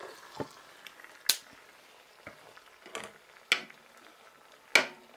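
Minced meat and sauce sizzling faintly in a hot cast-iron Dutch oven, with about five sharp pops spread through.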